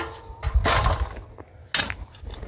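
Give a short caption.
Irregular crunching and rustling of material being handled, about seven separate bursts of varying loudness.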